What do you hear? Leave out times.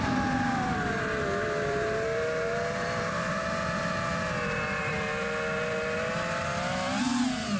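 5-inch FPV racing quadcopter's brushless motors (T-Motor P2306 1950Kv) and propellers whining, the pitch dropping and climbing with the throttle, over a low rush of wind.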